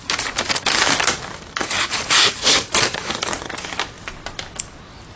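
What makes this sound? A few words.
knife cutting paper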